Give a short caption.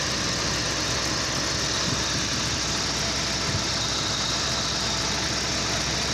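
1985 Jaguar XJ6 Series 3's straight-six engine idling steadily, just after it has caught and started.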